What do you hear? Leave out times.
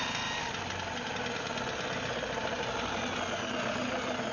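A power tool spinning a Talon lawnmower's engine over by its crankshaft, with the spark plug out to check for spark.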